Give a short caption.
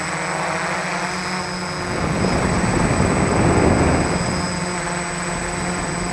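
F450 quadcopter's four brushless motors and 10-inch propellers humming steadily at hover, as picked up by the camera on board, with several pitches drifting up and down as the motors adjust.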